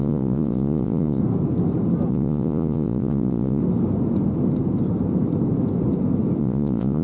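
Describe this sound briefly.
Steady low cabin roar inside an Airbus A320neo on approach: engine and airflow noise heard from a window seat over the wing.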